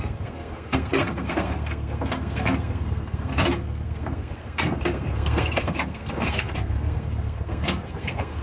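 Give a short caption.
Diesel engine of a JCB 3DX backhoe loader running steadily under load, with repeated clattering knocks of broken stone scraped and tumbled by the backhoe bucket.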